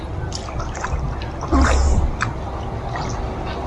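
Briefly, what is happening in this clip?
Swimming-pool water sloshing and trickling around a camera at the water's surface.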